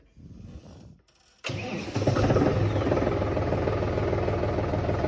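John Deere tractor's diesel engine being cold-started: a short crank, then the engine catches about one and a half seconds in and settles into a steady, rhythmic idle.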